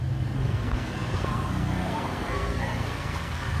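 Steady low background rumble, like distant traffic, with a couple of faint ticks. A man's short 'à' comes at the very end.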